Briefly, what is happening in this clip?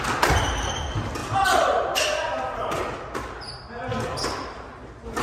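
Squash rally.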